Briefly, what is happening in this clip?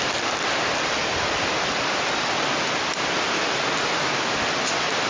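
Campfire of dry Japanese cedar fronds and dead leaves burning hard in a metal fire stand. The flames make a steady rushing hiss broken by a few sharp crackles.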